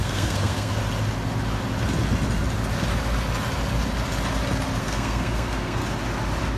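Fire truck's diesel engine running steadily, a low drone, with a brief hiss near the end.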